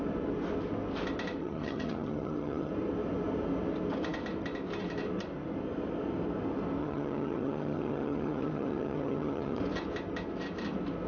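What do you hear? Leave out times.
Power hammer striking a red-hot cable Damascus bar in a rapid, steady run of blows as the blade is drawn out.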